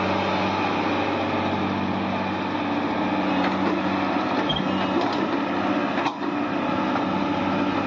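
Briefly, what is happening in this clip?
Tata Hitachi 110 crawler excavator's diesel engine running steadily under load while it climbs onto a lowbed trailer.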